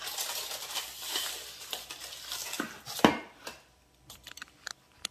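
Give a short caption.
Kitchen-counter handling sounds.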